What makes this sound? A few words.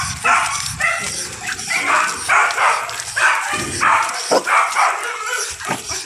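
dog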